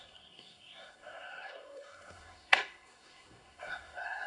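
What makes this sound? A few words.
knock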